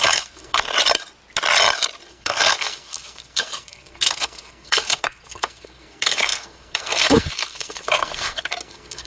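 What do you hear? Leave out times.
Small metal-bladed hand hoe chopping and scraping into damp, stony soil.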